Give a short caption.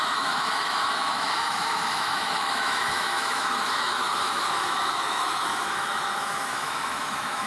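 Handheld electric paint spray gun's blower motor running steadily with a constant whine and the hiss of paint spraying.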